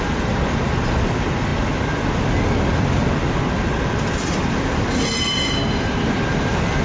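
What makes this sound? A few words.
freight train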